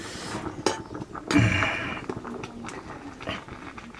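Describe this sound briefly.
Steel ladle scraping and clinking against an aluminium cooking pot while rice is stirred.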